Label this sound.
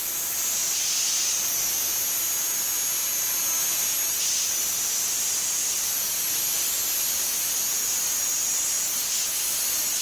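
angle grinder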